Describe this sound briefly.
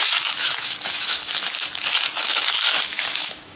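A disposable syringe's plastic packaging being torn open and crinkled by hand.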